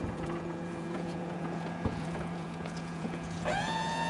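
A small electric motor starts near the end with a whine that rises in pitch and then holds steady. Before it there is a low steady hum and a single knock about two seconds in.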